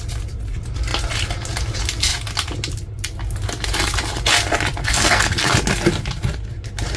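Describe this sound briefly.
A Pokémon trading-card booster pack's foil wrapper crinkling in the hands and being torn open.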